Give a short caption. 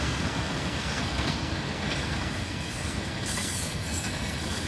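CSX freight train rolling past at speed.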